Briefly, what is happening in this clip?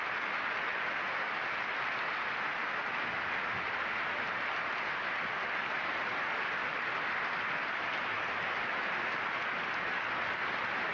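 Sustained applause from a large concert audience, an even, steady clatter of many hands.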